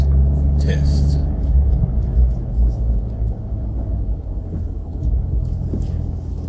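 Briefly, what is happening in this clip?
2017 Corvette Grand Sport's 6.2-litre V8 heard from the open-top cabin while driving.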